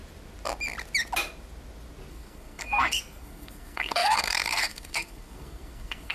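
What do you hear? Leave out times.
Blue-headed pionus parrot making short squeaky calls, a rising squeak.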